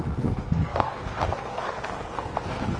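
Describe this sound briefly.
Wind buffeting the camera microphone outdoors.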